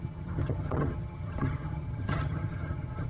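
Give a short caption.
Hands handling a shoebox and rubber slides during an unboxing: scattered clicks and taps.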